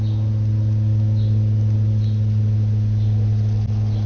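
Steady low electrical hum on the nest camera's audio, unchanging, with faint high bird chirps about once a second over it.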